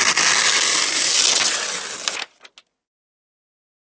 Sound effects > Objects / House appliances
Tearing up the paper 2
The sound of paper tearing. Recorded using Tascam Portacapture X8. Please write in the comments where you plan to use this sound. I think this sample deserves five stars in the rating ;-)